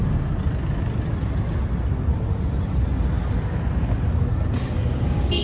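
Steady road traffic going by, with a vehicle horn tooting twice in quick succession near the end.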